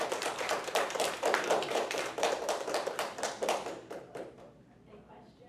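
A small audience applauding: many hands clapping quickly together, thinning out and dying away about four seconds in.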